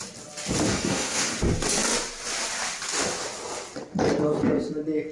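Metallic foil gift wrap crinkling and rustling in a few short bursts as it is pulled off a cardboard box.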